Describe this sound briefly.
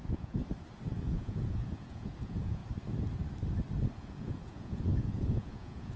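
Muddy floodwater rushing over rocks in a steady roar.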